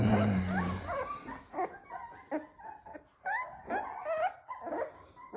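Three-week-old Rottweiler puppy whining and yelping in a string of short, high cries that rise and fall in pitch.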